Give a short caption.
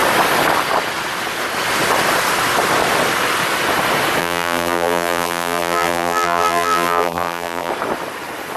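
Street traffic noise and wind rush heard from a moving motor scooter in dense motorbike traffic.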